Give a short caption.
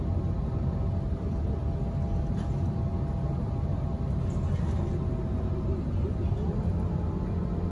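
Steady running noise heard from inside a 2017 Gillig BRT transit bus on the move: engine and drivetrain with road rumble, the engine note drifting slowly up and down as speed changes, and a few light rattles.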